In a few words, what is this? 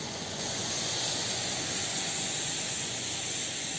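jet aircraft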